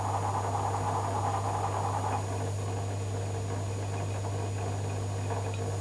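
Zanussi FJ1093 Jetsystem front-loading washing machine on a cotton wash, its drum paused between turns: a steady low hum, with water sloshing that dies down about two seconds in.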